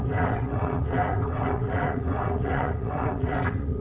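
Rhythmic scrubbing strokes, about two to three a second, stopping shortly before the end, over a steady low hum.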